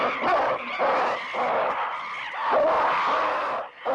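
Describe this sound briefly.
A troop of apes screeching and hooting, many calls overlapping.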